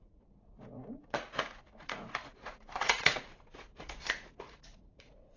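Plastic packaging of a fineliner pen set being handled and opened by hand: a run of sharp crinkles and clicks, loudest about two and a half seconds in.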